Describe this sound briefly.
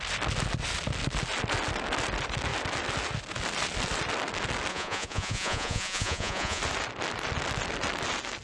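Wind buffeting the microphone of a camera carried fast down a ski slope, a gusty low rumble, mixed with the hiss and scrape of edges sliding over packed snow.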